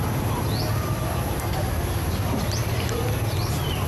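Outdoor background: a steady low rumble with a few short, high chirps over it, scattered through the middle and later part.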